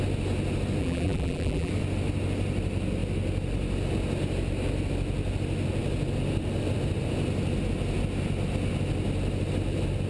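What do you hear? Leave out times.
Piston engine and propeller of a single-engine light aircraft heard from inside the cockpit in flight, a steady loud drone.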